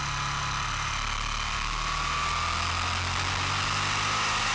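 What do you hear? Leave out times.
Motorcycle engine running hard at high revs, its pitch climbing slowly as the bike accelerates, over loud wind rush and tyre roar on the bike-mounted camera microphone.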